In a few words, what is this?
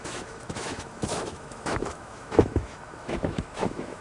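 footsteps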